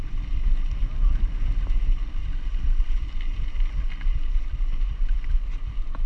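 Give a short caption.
Mountain bike riding a dusty dirt track, heard through a chest-mounted camera.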